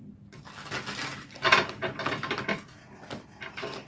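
Tarot cards being shuffled by hand: soft, quick papery riffling and flicking in several short bouts.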